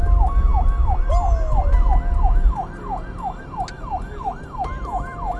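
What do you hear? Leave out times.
Police car siren cycling between a fast yelp and slower falling wails.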